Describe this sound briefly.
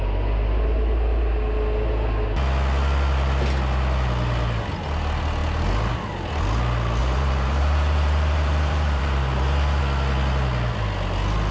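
Tractor engine running while the front loader works, its revs rising and falling again and again.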